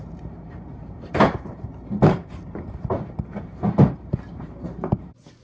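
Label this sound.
footsteps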